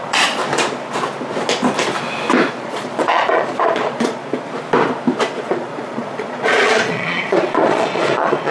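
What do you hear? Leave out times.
Cardboard box and packaging being handled and pushed aside on a desk: irregular knocks, scrapes and rustles.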